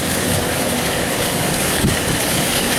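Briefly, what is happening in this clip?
Strong gusting wind in a snow squall, rushing and buffeting the microphone.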